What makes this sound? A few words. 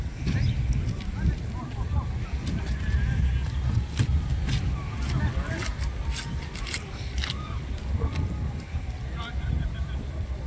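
football kicks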